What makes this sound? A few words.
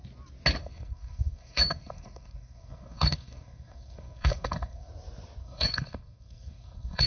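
hammer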